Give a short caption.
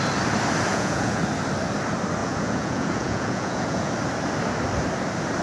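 Surf from a high, rough sea breaking on a sandy shore: a steady rush of waves.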